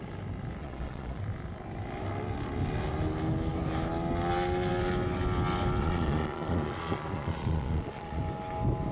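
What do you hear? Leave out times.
Engine and propeller of a radio-controlled Piper L-4 Cub scale model plane running in flight, with rough wind noise on the microphone.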